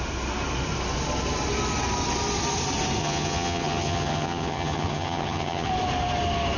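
Train running with a steady rumble and a whine that falls slowly in pitch, with a brief hiss near the end.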